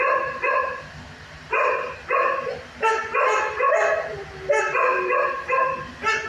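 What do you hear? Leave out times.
Dog barking in runs of several quick barks with short pauses between them.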